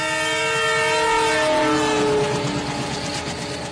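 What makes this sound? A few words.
train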